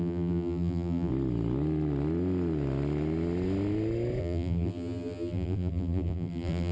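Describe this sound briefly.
Kawasaki ZX-10R's inline-four engine under hard riding, its revs climbing and dropping again and again through the gears.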